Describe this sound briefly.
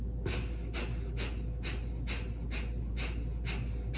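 Kapalabhati (fire breath).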